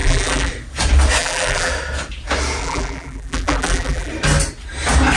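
A woman breathing audibly in short breaths while doing lunges, with a few soft thuds of bare feet stepping on a yoga mat.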